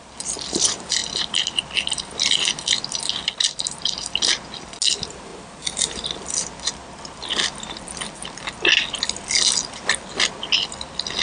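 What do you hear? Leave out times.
Close-miked chewing of crispy Korean fried chicken: a steady, irregular run of short crunches.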